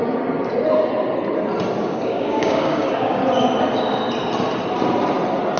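Badminton rackets smacking a shuttlecock in rallies, a few sharp hits with the loudest near the end, over the echoing chatter of players in a large sports hall. Brief high squeaks of court shoes come in the middle.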